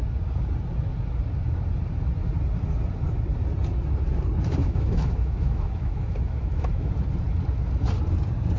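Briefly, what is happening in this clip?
In-cabin noise of a Hyundai hatchback driving in fourth gear over a dirt field: a steady low engine and tyre rumble.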